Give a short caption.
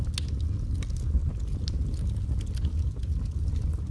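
Wood logs burning in an open fireplace.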